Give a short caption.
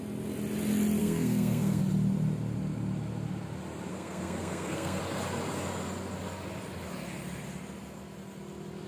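Diesel engine of a large Mercedes-Benz bus passing close by.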